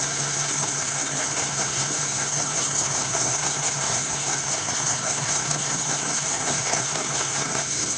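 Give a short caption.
HO-scale Rivarossi Hudson 4-6-4 model locomotive's electric motor and gear drive running steadily.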